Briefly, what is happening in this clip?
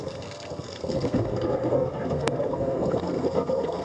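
Scuba diver breathing through a regulator underwater.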